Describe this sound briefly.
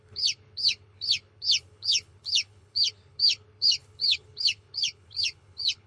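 Newly hatched chicks peeping: a long run of short, high peeps, each falling in pitch.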